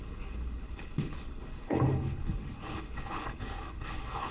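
A sharp knock about two seconds in, then a silicone spatula stirring a wet dough mix in a stainless steel bowl, with faint scrapes and light taps against the metal.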